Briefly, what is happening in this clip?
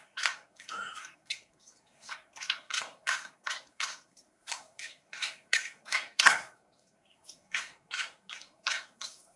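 Deck of tarot cards being shuffled in the hands.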